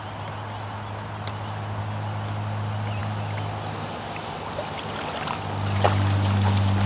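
Water sloshing and a few light knocks as a kayak cart is handled in shallow water against the hull. A steady low hum runs beneath and grows louder about five seconds in.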